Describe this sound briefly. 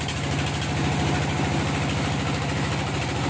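Sawmill band saw running steadily as its blade rips lengthwise through a log to cut off a slab, a constant machine drone with a low hum.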